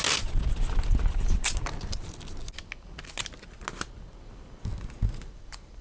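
Clear adhesive tape in a cross-hatch adhesion test: a loud tearing rip right at the start, then rustling and scattered small clicks, and a softer peel of the tape near the end.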